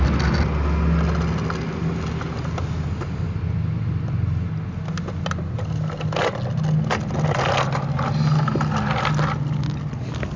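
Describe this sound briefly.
Garbage truck engine running steadily at a low rumble, with scattered metallic clatter and scraping throughout.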